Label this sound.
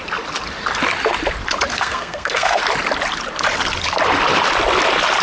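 water splashing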